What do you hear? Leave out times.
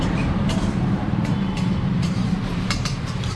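Steady street-traffic rumble at a busy crossroads, with several light clinks of a steel spoon and ladle against steel pots and bowls as food is served.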